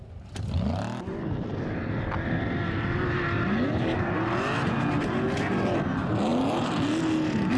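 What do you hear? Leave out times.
Off-road race trucks and a desert race buggy running hard on dirt, their engines revving up and down with the throttle.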